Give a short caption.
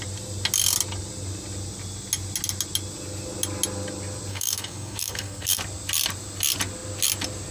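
Hand ratchet clicking as it backs out an alternator bracket bolt: a short burst of pawl clicks on each return swing.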